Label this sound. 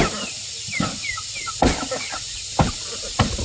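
branch chopping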